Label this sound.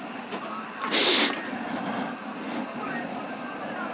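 separator beep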